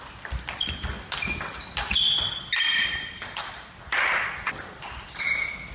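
Celluloid-type table tennis ball clicking off bats and the table in a fast doubles rally, an irregular string of sharp ticks. A few short high squeaks come in between.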